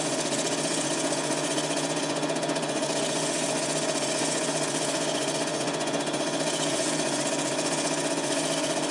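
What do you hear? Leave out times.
Super 8 film projector running steadily, a constant mechanical hum and rattle picked up by a camcorder's microphone.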